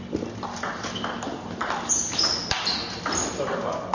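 A table tennis rally: the celluloid ball clicks sharply back and forth off the rubber-faced rackets and the table top in quick succession. Brief high squeaks come in the middle of the rally.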